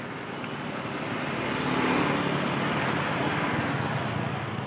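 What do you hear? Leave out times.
A motorbike passing along the road.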